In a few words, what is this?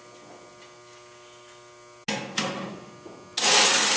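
engine hoist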